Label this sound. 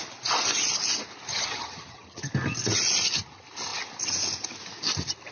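fish splashing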